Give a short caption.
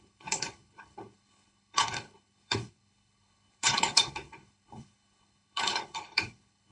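Restored adjustable wrench being worked by hand.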